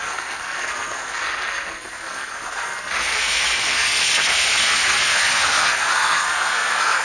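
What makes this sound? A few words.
wind noise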